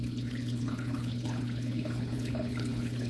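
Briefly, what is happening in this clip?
Reef aquarium's circulation pump or filter humming steadily, with water moving and trickling in the tank and faint scattered crackles.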